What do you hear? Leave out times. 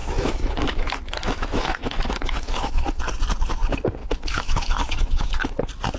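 Close-miked crunching, biting and chewing of frozen ice-cream discs. Dense, irregular crackles keep on throughout, with handling of the plastic mould tray as pieces are pressed out.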